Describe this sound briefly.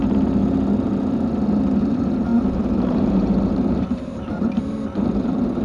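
An FDM 3D printer printing, its stepper motors whirring in shifting tones as the print head traces the part.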